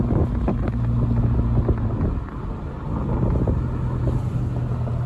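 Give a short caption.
A car driving at road speed: a steady engine hum over tyre and road noise, the hum shifting pitch in steps as the speed changes.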